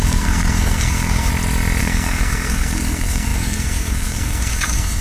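Wind rumbling on the microphone, a steady low buffeting with a couple of faint light clicks.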